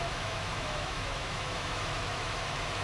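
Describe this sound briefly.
Steady rushing airflow in a DG-800 glider's cockpit, heaviest in the low end. Over it.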